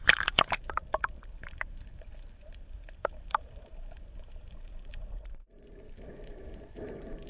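Water splashing and sloshing against a camera as it dips below the surface, with a cluster of sharp splashes about half a second in. This gives way to muffled underwater sound with scattered clicks.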